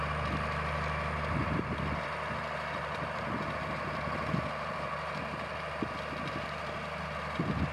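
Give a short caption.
John Deere tractor's six-cylinder diesel engine running steadily under load while pulling a corn planter, with a steady high whine over the engine note.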